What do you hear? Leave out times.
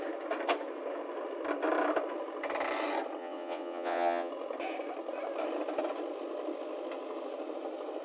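Diesel engines of a JCB backhoe loader and a Massey Ferguson tractor running steadily while the backhoe digs soil and tips it into the tractor trolley.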